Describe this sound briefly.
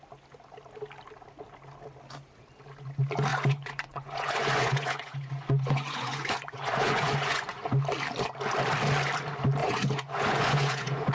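Curd being churned in a tall wooden churn: a wooden dasher with a perforated disc at its foot is plunged up and down through the curd, sloshing and splashing in repeated strokes.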